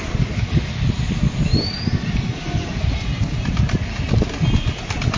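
Pigeons flapping their wings as they circle and come in to land on a rooftop perch, with a quick run of wingbeat clicks near the end. Wind buffeting the microphone sets up an uneven low rumble, and a short high rising chirp sounds about two seconds in.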